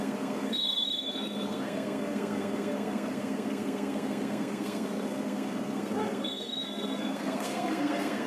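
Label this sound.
whistle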